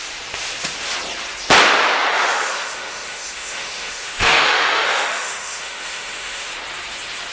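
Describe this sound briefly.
Firecrackers strung along a burning fuse.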